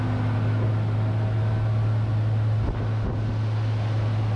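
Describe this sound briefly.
Mercury outboard motor running at cruising speed, a steady low hum over wind on the microphone and the rush of water past the hull.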